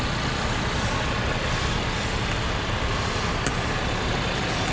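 Steady low rumble of an idling vehicle engine, with a single sharp click about three and a half seconds in.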